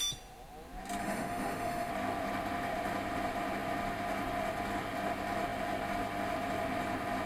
multi kitchen machine
Raw multifunction kitchen machine sound from start to finish, on/off clicks and iddle beep sound. Captured in a middle size kitchen (some reverb) with zoom H4n. Normalized/render in Reaper.